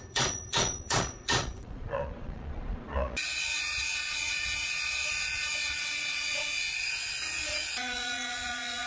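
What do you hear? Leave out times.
A handheld rotary tool with a sanding drum runs against a small steel bracket, a high whine whose pitch jumps several times.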